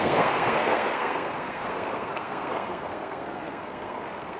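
Small waves washing onto a sandy beach, a steady surf wash that is strongest in the first second and then eases a little.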